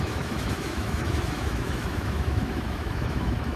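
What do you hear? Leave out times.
Steady low rumble of idling road vehicles waiting at the lowered level-crossing barriers, mixed with wind buffeting the microphone.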